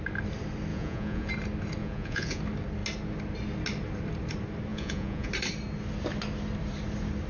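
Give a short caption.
Homemade steel clutch holding tool, C-clamp vise grips with welded C-channel jaws, clinking and clicking against the dirt bike's clutch basket as it is fitted and positioned by hand. The metal-on-metal taps come at irregular moments, a few of them louder.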